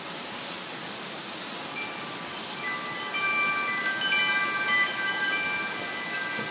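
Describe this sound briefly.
Wind chimes ringing.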